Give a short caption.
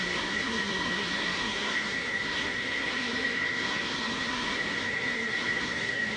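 Steady running of construction-site machinery: an engine-like hum with a constant high whine over it.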